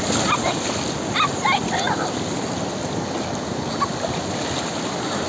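Shallow surf washing in over a sandy beach, with wind rushing on the microphone.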